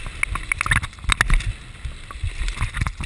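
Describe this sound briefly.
Mountain bike riding fast down a rough dirt trail: irregular clattering knocks and rattles as the bike jolts over bumps, over a low rumble of tyres and wind on the microphone.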